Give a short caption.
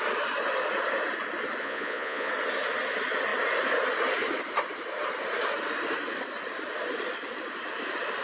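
Several Caterpillar hydraulic excavators working together, their diesel engines and hydraulics making a steady drone.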